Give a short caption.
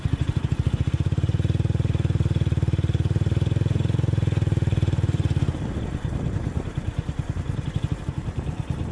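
A motorcycle being ridden.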